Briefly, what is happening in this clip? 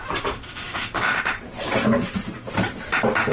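Spells of rustling and crinkling from trading-card packaging and cards being handled, with a few sharp clicks between them.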